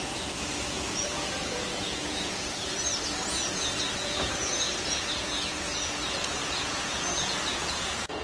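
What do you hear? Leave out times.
Small birds chirping over a steady wash of background noise.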